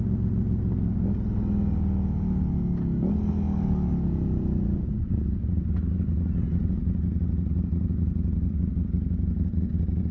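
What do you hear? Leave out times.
Harley-Davidson Electra Glide's Milwaukee-Eight V-twin under way, its pitch climbing in steps through the gears with drops at each shift.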